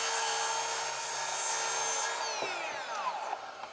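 Makita 36V (18V X2) 9-1/4-inch brushless circular saw running and cross-cutting a 2x board. About two seconds in the trigger is released, and the motor winds down quickly with a falling whine as the electric brake stops the blade. A dust extractor's steady running noise continues underneath.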